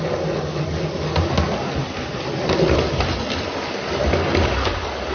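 Model multiple-unit train running along the track and away, a low rumble from its motor and wheels with a few light clicks.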